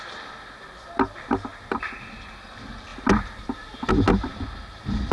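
Ice hockey play: a string of sharp clacks of sticks and puck with heavy thuds against the boards, about seven in all, several in quick pairs, the loudest in the second half.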